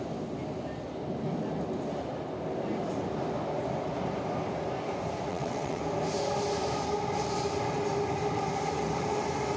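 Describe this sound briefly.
Kawasaki–CRRC Sifang CT251 metro train running on the line, heard from inside the car.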